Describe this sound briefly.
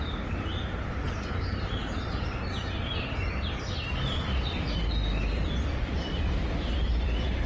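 Many small birds chirping and twittering, with short high calls scattered throughout, over a steady low outdoor rumble.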